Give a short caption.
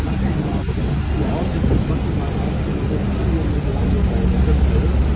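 Low rumble of a moving cruise boat's engine.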